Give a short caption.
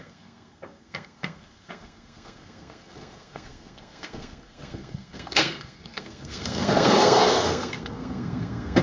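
Scattered light knocks.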